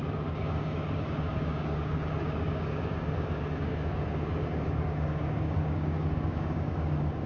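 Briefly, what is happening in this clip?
Maxxi Bimo 110 Plus rice combine harvester running steadily under load as it cuts and threshes ripe rice: an even, low engine drone with the whir of its threshing machinery.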